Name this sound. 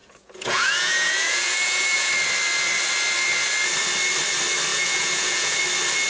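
food processor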